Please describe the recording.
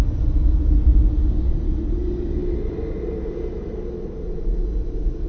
Soundscapes > Other
Here's a wind recording that I made by blowing into my microphone and then applying reverb and stretching to the audio.